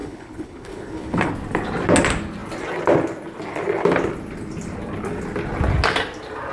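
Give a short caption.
Homemade Rube Goldberg machine running. First come a string of separate knocks and clacks as pieces drop and strike.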